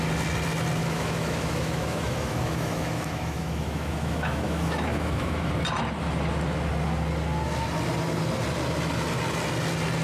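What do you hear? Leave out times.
JCB JS200LC tracked excavator's diesel engine running steadily while the upper house slews round, with a few sharp clunks from the machine and a brief high whine early on.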